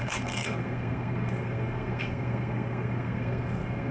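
Soft handling clicks and rustles from a fabric adhesive bandage being pressed and wrapped onto a finger: several in the first second and one more near the middle, over a steady low hum.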